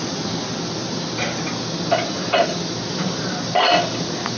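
A few scattered sharp knocks and clacks of a hockey stick striking a small ball and the concrete patio, the loudest a little under a second before the end.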